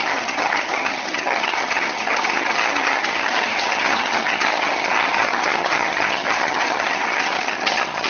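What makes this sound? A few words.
applause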